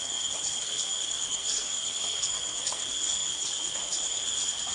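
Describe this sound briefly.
Insects calling: a steady, high-pitched trill that doesn't break.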